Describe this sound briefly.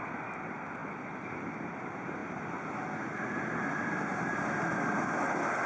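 Jet engines of an Airbus A380-842, four Rolls-Royce Trent 900-series turbofans, running steadily on final approach.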